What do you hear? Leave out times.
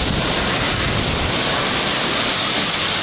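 Strong hurricane wind blowing, a steady loud rush with low rumbling where it buffets the microphone.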